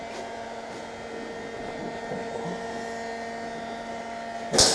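Electric heat gun running with a steady hum while a dented plastic bumper is heated to reshape it; near the end, a short loud noise.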